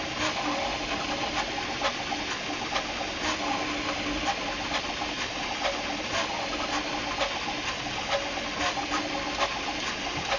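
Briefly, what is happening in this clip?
Prusa MK4 3D printer printing at speed: its stepper motors whir in shifting tones through the print head's quick back-and-forth moves, with frequent short ticks.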